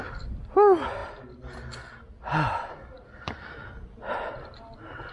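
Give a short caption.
A man breathing hard.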